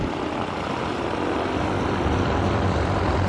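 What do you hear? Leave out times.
Single-engine propeller airplane engines. First an aerobatic plane flies overhead with its engine note sliding slowly lower.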